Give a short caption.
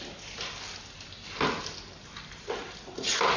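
A spoon stirring and scraping a potato salad in a large cooking pot.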